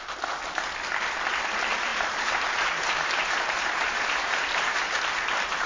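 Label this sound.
audience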